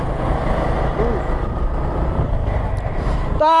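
Motorcycle being ridden at road speed: a steady, loud rumble of wind on the microphone over the engine's running. A voice starts near the end.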